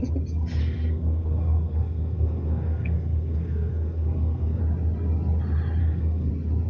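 Steady low rumble inside a cable-car gondola cabin travelling along the line.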